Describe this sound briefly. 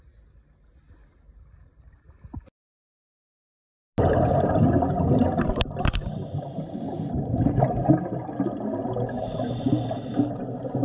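Underwater water noise: a dense, muffled rushing and gurgling, with a few short hissing bursts of bubbles.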